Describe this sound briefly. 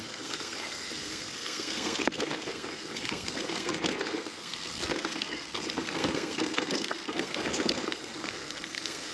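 Mountain bike riding down a rough, rocky and rooty trail: tyres rolling and crunching over dirt and stones, with frequent knocks and rattles as the bike hits bumps.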